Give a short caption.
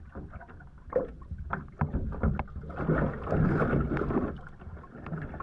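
Choppy water slapping and splashing against the hull and ama of a one-person outrigger canoe (OC1), in irregular slaps and splashes.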